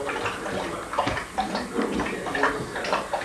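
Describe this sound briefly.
Dogs moving about on a hardwood floor, their claws clicking faintly and irregularly on the boards.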